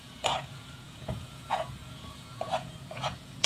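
Spoon stirring and scraping a chunky turkey and pepper filling in a non-stick frying pan while it sizzles: a series of short scrapes, irregular, the loudest near the end.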